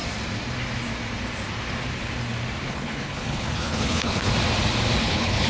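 Steady machine drone with a low hum: the package unit's indoor blower running while a vacuum hose clears dirt from the bottom of the cabinet. A brief knock near the start.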